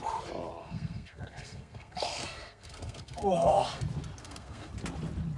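A man's short, strained groans and exclamations as he holds a big fish on a heavily bent rod, the loudest about three and a half seconds in, over a steady low rumble.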